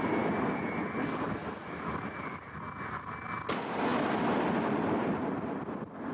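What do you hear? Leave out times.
Gunshots cracking out about half a dozen times, each with an echoing tail, over a wailing emergency siren and loud street commotion.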